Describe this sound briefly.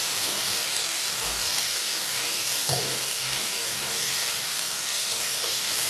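Bacon sizzling steadily in a frying pan, frying in its own fat with no oil.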